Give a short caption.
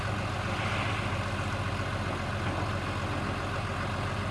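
New Holland T6050 tractor's diesel engine running steadily as its front loader lifts and curls a bucket of dirt.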